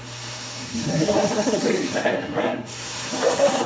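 A man imitating the wind with his voice: a long breathy whooshing hiss, then a second shorter one about three seconds in, with his voice sounding under it from about a second in.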